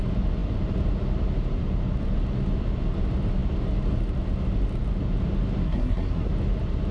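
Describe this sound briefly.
Cabin noise of a chip-tuned BMW 116i F20 at top speed, about 245 km/h: its 1.6-litre turbocharged N13 four-cylinder holding near 6,000 rpm in a steady, loud drone mixed with wind and tyre noise.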